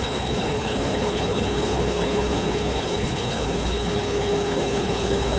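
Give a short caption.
Steady jet-airliner noise: a constant high whine over a low engine drone.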